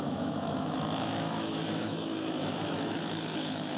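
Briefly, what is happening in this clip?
A pack of dirt-oval racing karts' small engines running together at a steady, moderate pace.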